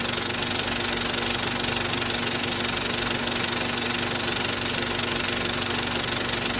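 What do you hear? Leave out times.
Cine film projector running steadily, its motor and mechanism giving a constant hum.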